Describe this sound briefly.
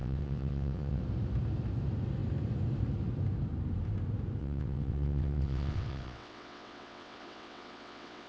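Steady low rumble of road and engine noise inside a moving Volkswagen Passat's cabin.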